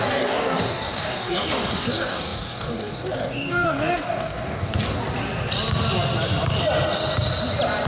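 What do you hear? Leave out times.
Basketball being dribbled on a hardwood gym floor, with sneakers squeaking and background voices echoing in the hall.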